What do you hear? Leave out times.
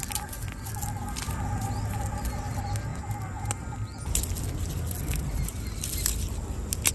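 Outdoor ambience with a steady low rumble and faint repeated bird chirps, overlaid by scattered sharp, papery crackles of dry garlic skin being peeled by hand.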